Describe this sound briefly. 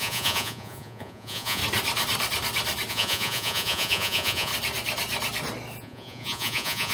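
Wooden hand-drill spindle spun back and forth in the notch of a wooden hearth board.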